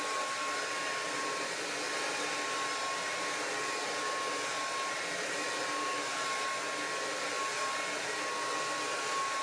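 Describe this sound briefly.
Handheld hair dryer with a comb attachment running steadily while blow-drying hair: a constant rush of air with a thin, steady whine.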